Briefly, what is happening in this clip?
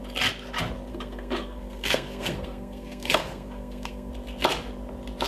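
A large kitchen knife slicing through iceberg lettuce onto a wooden chopping board.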